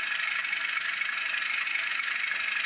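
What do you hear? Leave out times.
The sound decoder in a Bachmann OO-gauge class 37 model plays an English Electric 12CSVT diesel engine running steadily through the model's small loudspeaker, with little bass.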